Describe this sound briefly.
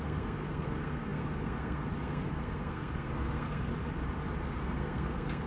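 Steady low room hum with a faint constant tone underneath, the machine-like background drone of a lecture hall, with a couple of faint ticks.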